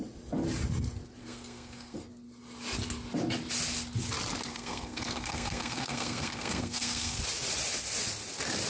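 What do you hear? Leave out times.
Thin plastic bags rustling and crinkling as they are handled, with a few light knocks from items being moved. A faint steady hum comes and goes underneath.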